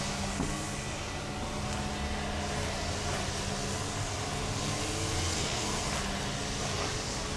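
Motorized string trimmers cutting grass, their engines whining and wavering up and down in pitch over a steady low hum. There is a single sharp click about half a second in.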